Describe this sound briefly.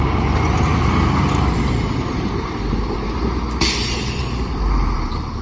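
International 4200 bucket truck's diesel engine running as the truck drives across the lot, with the engine note shifting several times.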